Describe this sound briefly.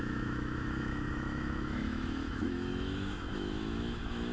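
KTM 500 EXC-F's single-cylinder four-stroke engine running and revving.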